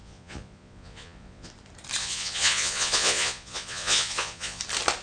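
Foil booster-pack wrapper of a Magic: The Gathering pack crinkling and being crumpled in the hand, a dense crackle lasting about three and a half seconds that starts about two seconds in.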